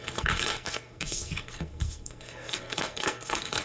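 A tarot deck being shuffled by hand: a rapid run of crisp card slaps and flicks, easing off into a softer rustle between about one and two seconds in, then picking up again.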